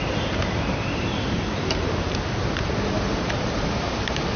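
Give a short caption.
Steady background hiss of outdoor ambience with about eight faint, sharp ticks scattered through it.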